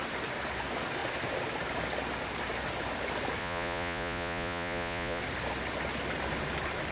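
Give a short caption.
A steady, even rushing noise, without change or any distinct calls.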